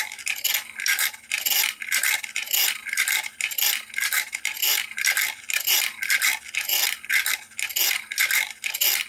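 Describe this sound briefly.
Prepared cassette with a knife blade and a magnet playing in a TASCAM Portastudio cassette deck.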